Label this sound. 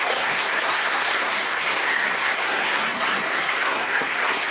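applause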